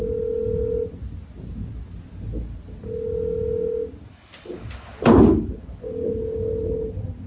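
Telephone ringback tone heard through a phone's speaker: a steady beep about a second long, repeating every three seconds, three times, as a call rings unanswered. A little past the middle comes a single sharp thump, the loudest sound.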